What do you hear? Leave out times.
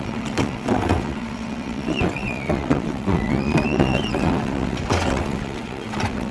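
McNeilus rear-loader garbage truck running with a steady hum while plastic recycling carts are tipped and banged against its hopper, with several knocks and a few high metallic squeals.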